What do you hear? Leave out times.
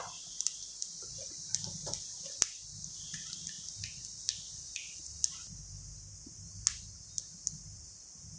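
Cumin seeds sizzling in hot oil in a kadhai, the first step of a tadka: a steady soft hiss with sharp crackles and pops scattered throughout.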